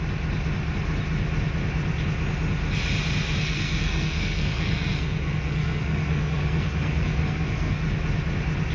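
Victorian Railways Y-class diesel locomotive Y159 idling with a steady low engine hum. A hiss of air comes in for about two seconds about three seconds in, and again near the end.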